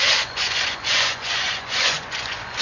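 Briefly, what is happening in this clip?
Wooden-framed bucksaw cutting a small dry hardwood limb.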